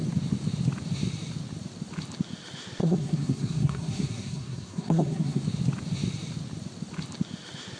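Wind buffeting a phone's microphone outdoors, a low rumble with some handling noise, in three stretches that each start abruptly and fade away.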